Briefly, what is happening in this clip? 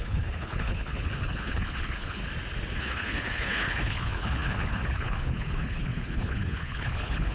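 Strong wind buffeting a helmet-mounted action camera's microphone at speed, a steady heavy rumble, over the hiss of mountain bike tyres rolling on loose, sandy dirt.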